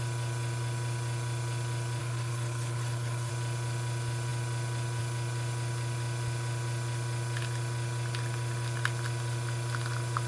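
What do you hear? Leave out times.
Rocket Giotto Evoluzione V2 espresso machine's vibratory pump humming steadily through a shot pulled from a bottomless portafilter, with espresso trickling and pattering into a glass below.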